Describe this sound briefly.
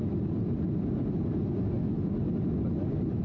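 Steady low rumble of a jet airliner's cabin during the climb after takeoff: engine and airflow noise heard from a window seat, even and unbroken.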